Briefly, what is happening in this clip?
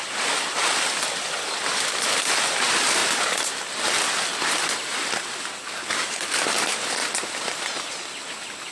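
Leafy shrub branches rustling in irregular bursts as a person pushes through dense bushes and pulls flowering vines from them, with a few sharp snaps of stems or twigs.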